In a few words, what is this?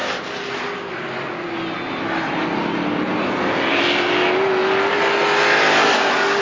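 race cars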